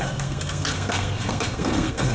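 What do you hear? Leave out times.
Skateboard wheels rolling on concrete with a steady low rumble, and many sharp clacks and knocks of boards striking the ground.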